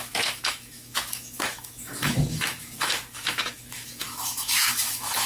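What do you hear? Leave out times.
Thin pages of a hardcover Bible being flipped by hand: an irregular run of faint paper flicks and rustles.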